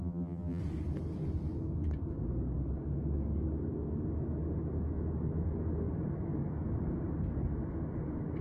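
Car cabin noise while driving: a steady low rumble of tyres and engine heard from inside the car.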